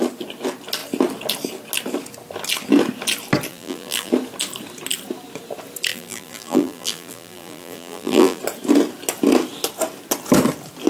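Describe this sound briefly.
Close-miked chewing and biting of fried food.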